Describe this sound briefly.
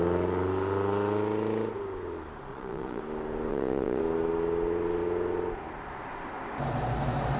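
Classic Ford cars driving off one after another. A Mk1 Ford Cortina's engine revs up through the gears in three rising pulls, each cut off by a gear change.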